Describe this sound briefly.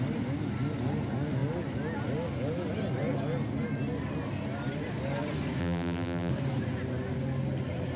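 Many people talking and calling out at once, with a jet ski engine running out on the water and small waves washing onto the shore.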